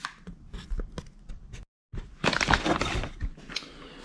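Packaging handled as a diamond grinding wheel is unpacked. First come a few light clicks from the cardboard box, then after a brief dead gap about a second and a half of crinkly rustling from the plastic bag, fading out.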